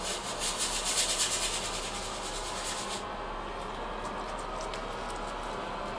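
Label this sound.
floor scrubbing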